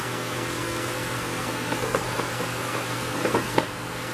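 Steady fan-like hiss over a low hum, with a few faint light clicks between about two and four seconds in.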